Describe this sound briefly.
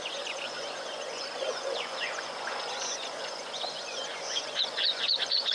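Wild birds calling in the bush: scattered high chirps and whistles throughout, over a steady high insect whine.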